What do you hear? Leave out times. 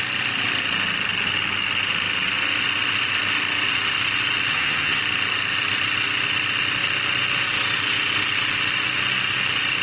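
Sewing-type embroidery machine running steadily at speed as it stitches through fabric held in a hoop.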